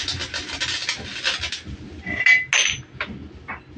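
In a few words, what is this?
welding arc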